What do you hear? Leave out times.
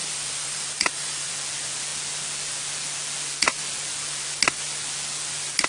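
Seven sharp computer mouse button clicks at uneven intervals, each a quick press-and-release, over a faint steady low hum and hiss.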